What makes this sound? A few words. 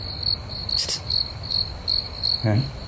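cricket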